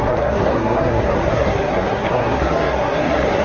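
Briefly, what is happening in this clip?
Electric motors and twin propellers of an E-flite V-22 Osprey RC tiltrotor model flying in airplane mode, a steady hum over a low rumble.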